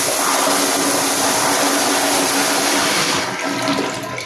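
1970s Kohler Kingston toilet flushing through its push-button flushometer valve: a loud, steady rush of water swirling in the bowl that thins out and fades near the end as the valve closes. The bowl swirls without siphoning.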